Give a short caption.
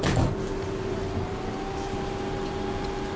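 Cooling fan of a bi-LED projector lens starting up.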